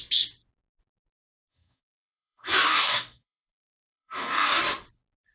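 Hand trowel scraping flooring adhesive across a plywood subfloor: two separate strokes of about half a second each, one near the middle and one near the end.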